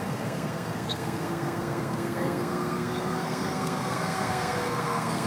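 Distant electric RC biplane in flight: the Tacon 46 brushless motor and propeller give a faint whine that slides slowly up and down in pitch, over a steady background hiss.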